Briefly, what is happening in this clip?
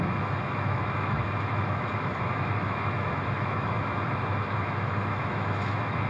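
Steady mechanical running noise of a 200 series Shinkansen standing at the platform before departure, starting suddenly, with a few faint ticks.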